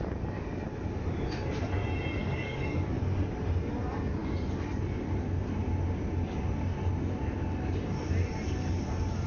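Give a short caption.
Electric rack-railway train of the Monte Generoso line.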